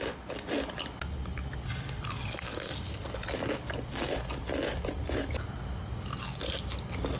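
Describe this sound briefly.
Crispy fried chicken wings being bitten and chewed, with repeated crisp crunches coming in spells of chewing.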